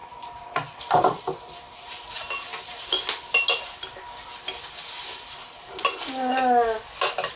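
Spoons, a ladle and chopsticks clinking and scraping against ceramic bowls and a pan as noodle soup is served and stirred: a scatter of separate light knocks.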